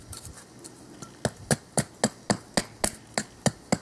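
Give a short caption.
Cold Steel Trail Hawk tomahawk chopping down along an upright split stick of dead wood to shave off kindling.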